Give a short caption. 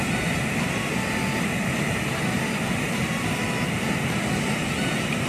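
Steady roar of a waterfall and rushing river water.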